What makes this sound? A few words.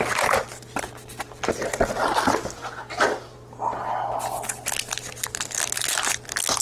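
packaging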